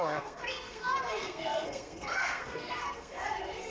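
Children's voices calling out and chattering over one another, with other people talking, the voices overlapping throughout.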